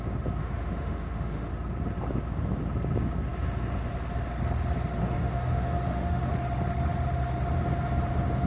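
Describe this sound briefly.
Suzuki Grand Vitara driving on a gravel road: a steady engine hum with a constant whine above it, over tyre noise and small ticks from stones under the wheels.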